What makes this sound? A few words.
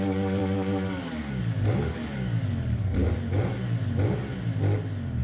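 motorcycle engine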